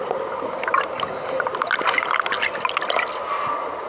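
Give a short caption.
A diver breathing underwater through a breathing regulator.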